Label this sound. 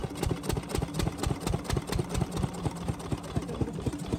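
diesel engine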